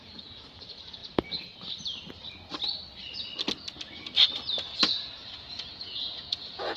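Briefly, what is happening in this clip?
Birds chirping in quick, high notes throughout.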